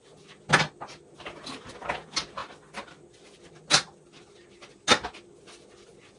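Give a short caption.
Dish washing at a kitchen sink: scattered sharp clinks and knocks as washed dishes and utensils are handled and set down.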